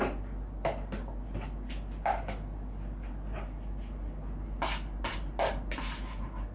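Plastic pet food bowls knocking together as they are picked up off a table and stacked: a series of short, irregular clacks, several coming close together about four and a half seconds in.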